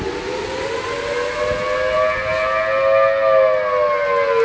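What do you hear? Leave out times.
Outdoor civil-defense warning siren wailing during a tornado.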